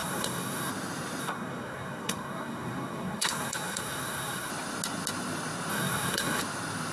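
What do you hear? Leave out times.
Carver Cascade 2 gas water heater's spark ignition clicking in irregular runs over a low steady hum.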